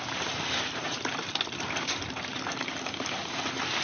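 Water sloshing as a hand stirs unhusked rice grains soaking in a basin, with a steady hiss and small scattered ticks of grain and water; the grains are being washed so the floating ones can be skimmed off.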